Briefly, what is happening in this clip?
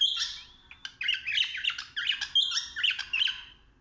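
Cockatiel calling in quick, dense runs of chirping notes.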